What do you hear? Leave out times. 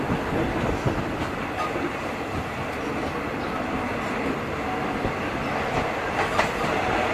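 Passenger train running, heard from inside the carriage at an open window: a steady rumble with wheels clicking over the rail joints.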